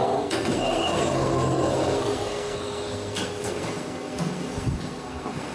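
Schindler Eurolift elevator car doors sliding open on arrival: a sharp click, then a swell of sliding noise that is loudest about one and a half seconds in, with a faint steady hum and another click later.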